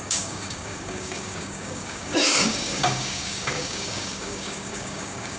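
A few handling knocks: a light click, then a louder sharp clatter about two seconds in, and a faint knock just after it.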